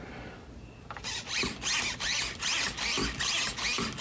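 Steering servo whirring in short repeated bursts, about three a second, starting about a second in, as the gyro at full gain corrects the steering while the truck is moved.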